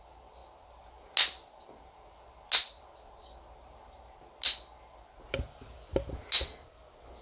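Four sharp snaps, one every second and a half or so, from a fidget toy whose flaps are peeled back like corn husks, with some soft handling rustle between the last two.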